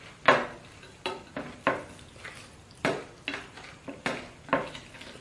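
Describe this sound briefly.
Eating by hand from ceramic plates: scattered clinks and taps of fingers and fried fish against the plate as the fish is picked apart.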